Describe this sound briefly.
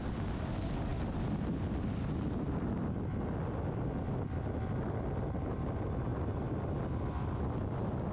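Heavy wind rush buffeting the rider's microphone on a moving motorcycle, with engine and road noise underneath, steady throughout.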